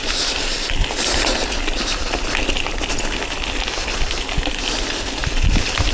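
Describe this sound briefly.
A bicycle rolling over rough ground.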